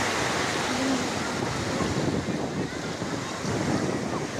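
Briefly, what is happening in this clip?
Sea waves washing on the shore, a steady rushing surf, with wind buffeting the microphone.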